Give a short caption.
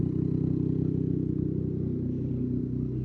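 2015 Smart Fortwo's 1.0-litre three-cylinder engine idling steadily.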